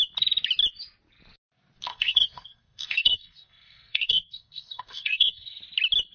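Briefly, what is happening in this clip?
Caged ashy tailorbird (prenjak merah) calling in quick runs of sharp, high chips, the aggressive calling of a bird roused to fight.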